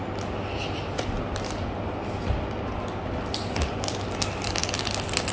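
Parcel packaging being handled and opened: scattered crinkles and clicks that grow denser in the second half, over a faint steady low hum.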